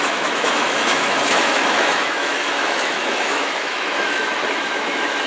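Freight train cars (tank cars, then covered hoppers) rolling past: steel wheels on the rails making a loud, steady rolling noise with clickety-clack.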